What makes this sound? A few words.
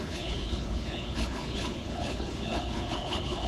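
drawing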